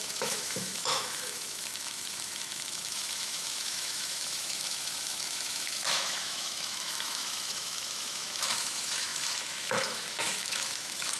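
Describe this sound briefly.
Prawns and green cafreal masala sizzling in a stainless steel pan, stirred with a wooden spatula that scrapes and knocks against the pan.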